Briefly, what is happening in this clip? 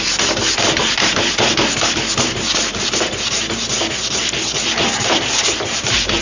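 A cork is rubbed briskly back and forth along the kick zone of a Fischer classic cross-country ski, working warmed base grip wax into the base. It makes a steady scrubbing of many quick strokes.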